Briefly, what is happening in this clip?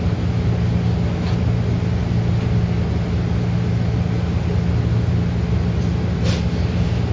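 Cabin of a Nova Bus LFS hybrid-electric city bus under way.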